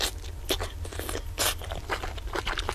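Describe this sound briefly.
Close-miked eating: biting, chewing and crunching on braised chicken pieces, with many wet smacks and clicks of the mouth.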